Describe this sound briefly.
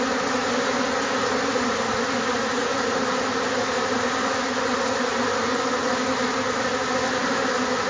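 Honeybees buzzing in a steady, even hum as dozens fly in and out at the entrance of a busy hive, with foragers hauling in pollen.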